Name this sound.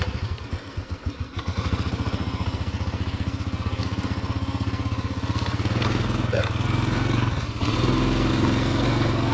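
motorcycle engine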